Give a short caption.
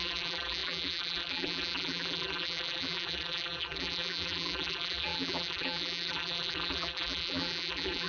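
Mutton pieces sizzling steadily in hot ghee in an aluminium pressure cooker, stirred with a wooden spoon that scrapes and knocks lightly against the pot now and then. The meat is being seared until it changes colour.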